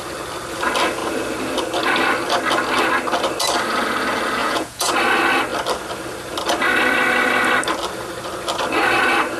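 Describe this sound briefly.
Cricut Explorer Air 2 cutting machine running a kiss cut on laminated sticker paper. Its motors whir in short runs of changing pitch as the blade carriage and mat move back and forth, with clicks between moves.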